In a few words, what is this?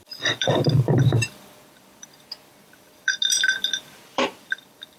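glass jar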